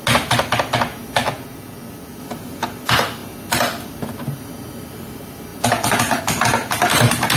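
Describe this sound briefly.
IBM Model M keyboard's buckling-spring keys clicking under typing.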